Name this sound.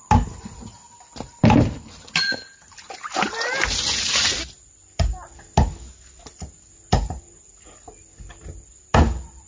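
knife chopping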